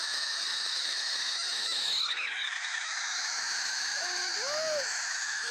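A large frog giving its distress scream with its mouth held wide open after being poked. It is one long, loud, steady scream that lasts the whole time. A few short pitched sounds that rise and fall lie over it in the second half.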